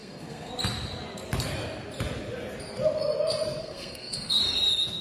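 A basketball bouncing on a gym floor: three dull thumps in the first half as it is dribbled. High short squeaks come about half a second in and again near the end, over a murmur of voices in an echoing gym.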